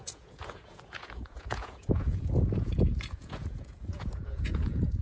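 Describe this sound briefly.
Hikers' footsteps crunching on loose volcanic gravel and scree at an irregular walking pace.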